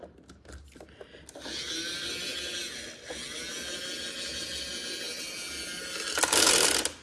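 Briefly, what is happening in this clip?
Battery-powered toy garbage truck running its motorized mechanism.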